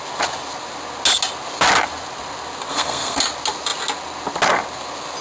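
Sharp clicks and knocks of a flat metal tool prying a castor out of a plastic Steelcase office chair base leg. There are about eight short, uneven clacks, the loudest and longest about one and a half seconds in.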